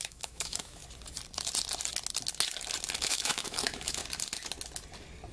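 Shiny plastic wrapper of a trading-card pack crinkling and tearing as it is pulled open by hand, a dense crackle that is loudest from about a second in until about three and a half seconds in.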